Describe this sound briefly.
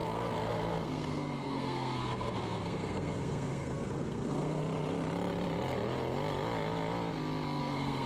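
Racing lawn mower's engine heard from on board, running hard at race speed. Its pitch rises and falls over and over as the driver accelerates and backs off around the dirt track.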